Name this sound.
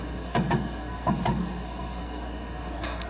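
differential flange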